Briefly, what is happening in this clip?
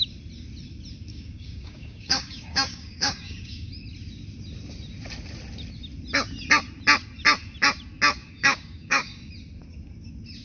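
Adult Egyptian goose giving short, harsh honks in bouts.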